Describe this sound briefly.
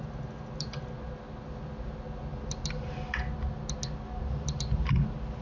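Computer mouse buttons and keyboard keys clicking while vertices are selected and moved in a 3D modelling program: scattered single and paired clicks.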